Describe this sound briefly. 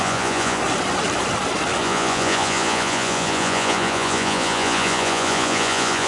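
Fast-flowing river water rushing steadily.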